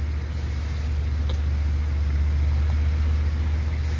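A steady low rumble with a faint hiss over it, and one faint click about one and a half seconds in.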